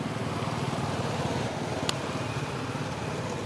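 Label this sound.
vehicle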